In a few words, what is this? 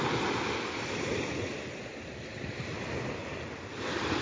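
sea waves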